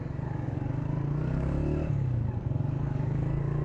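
Honda CG 125 SE's single-cylinder four-stroke engine running as the motorcycle rides along. Its note climbs, drops sharply about two seconds in, then holds steady.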